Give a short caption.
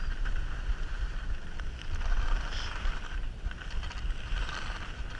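Skis running and turning over groomed piste snow at speed: a continuous scraping hiss that swells and fades with the turns, over low wind rumble buffeting the camera's microphone.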